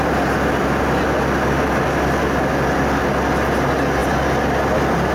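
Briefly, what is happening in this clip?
Steady cabin noise inside a passenger airliner in cruise: an even rush of engine and airflow noise over a constant low hum, unchanging throughout.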